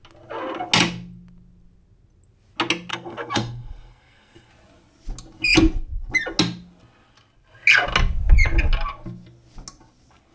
Sound effects > Objects / House appliances
A-B Wooden stove door opening and closing
Subject : An A-B recording of a Wood stove / fireplace door opening and closing. Date YMD : 2025 04 19 Location : Gergueil France. Hardware : Tascam FR-AV2, Rode NT5 in a A-B 17 or 20cm configuration. Weather : Processing : Trimmed and Normalized in Audacity.
2025, A-B, AB, Closing, Door, Fireplace, FR-AV2, indoor, NT5, Opening, Rode, Tasam